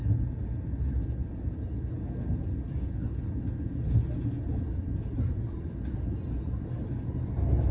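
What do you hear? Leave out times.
Steady low rumble of a c2c electric train running at speed, heard from inside the carriage, with a faint steady whine above it.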